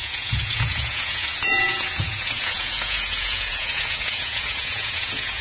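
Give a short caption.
Marinated moray eel pieces and small whole fish sizzling in oil in a frying pan, a steady hiss, with a few light clicks.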